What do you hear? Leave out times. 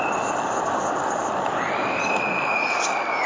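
Bird calls over a steady background hiss.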